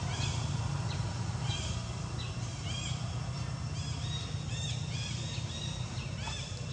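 Small birds chirping, many short arched calls repeating and overlapping, over a steady low hum.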